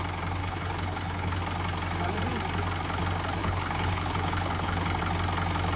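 Tractor engine idling steadily: a constant low drone with an even, fast firing beat.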